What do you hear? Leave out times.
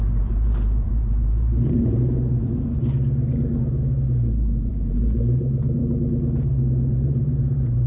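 Exhaust note of a 1999–2004 Mustang GT's 4.6-litre V8 through a DNA Motoring cat-back with a JBA off-road H-pipe, heard at the tailpipe while driving. A steady low drone at cruise.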